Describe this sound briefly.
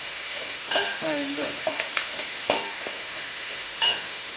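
Shallots, green chillies and curry leaves sizzling and frying in hot oil in an aluminium pan, stirred with a metal spatula that clicks and scrapes against the pan.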